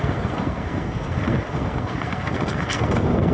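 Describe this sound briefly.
Mountain bike rolling along a dirt forest trail: wind buffeting the microphone over the rumble of the tyres, with frequent knocks and rattles from the bike over bumps and roots.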